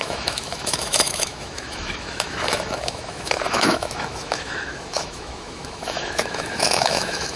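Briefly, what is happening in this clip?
Hollow plastic surprise eggs being handled and set down on asphalt: scattered clicks and scrapes.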